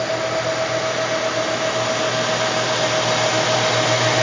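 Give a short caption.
Diesel engine of an Isuzu BXD30 bonnet bus running as it drives closer, growing steadily louder.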